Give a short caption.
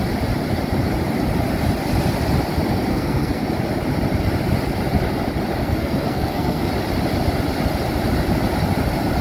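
Ocean surf breaking and washing up a sandy beach.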